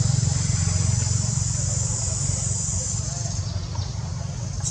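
A high, steady insect chorus that fades out about three and a half seconds in, over a low steady rumble, with one sharp click near the end.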